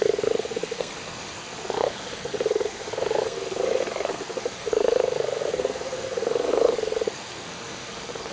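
Common frogs croaking in a low, rapidly pulsed chorus, several calls overlapping, until they stop shortly before the end: male frogs calling at spawning time.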